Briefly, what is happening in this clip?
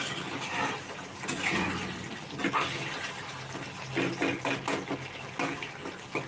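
Thick egg curry gravy bubbling and sloshing in a pan as a flat steel spatula stirs it, with many short scrapes and taps of the spatula against the pan.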